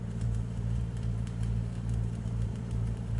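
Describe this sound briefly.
Engine-driven welding machine running with a steady drone, with the crackle of a stick-welding (SMAW) arc over it as the weld is run on the other side of painted steel.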